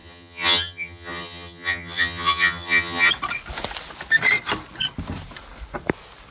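Metal latch on an old wooden door being worked by hand: a run of clicks, rattles and short squeaks, with one sharp click about five and a half seconds in.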